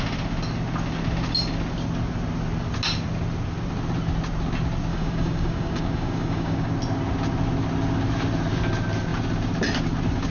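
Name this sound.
cutlery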